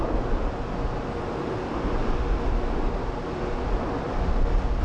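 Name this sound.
jet aircraft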